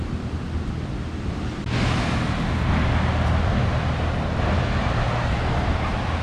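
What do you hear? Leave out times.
Wind buffeting the microphone over the steady rush of ocean surf.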